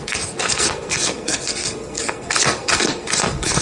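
A deck of tarot cards being shuffled by hand: faint, scattered soft clicks and flicks of card on card, coming thicker for about a second in the latter half.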